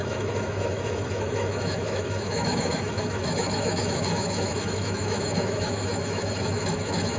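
Metal lathe running steadily with a low hum, spinning a finned Simson moped cylinder while its base face is turned flat.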